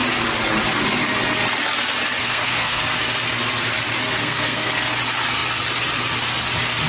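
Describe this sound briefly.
Shark upright vacuum cleaner running steadily over carpet, with small clicks and crackles as balloon scraps and small pellets are sucked up into the canister.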